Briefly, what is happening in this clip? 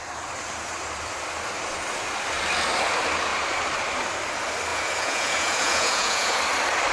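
00 gauge model trains running on carpet-laid track: the whirr of their electric motors and the rattle of their wheels on the rails, swelling as each train passes close and easing as it moves away, several times over. A faint high motor whine rises at some passes.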